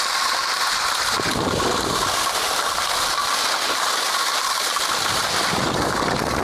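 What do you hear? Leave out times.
A steady scraping hiss of edges sliding over hard-packed groomed snow during a run down the slope.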